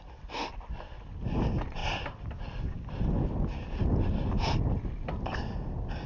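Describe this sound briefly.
Raleigh MXR DS 29er mountain bike ridden over a dirt track: a steady rumble of tyres and wind on the microphone, with short knocks and rattles from the bike over bumps.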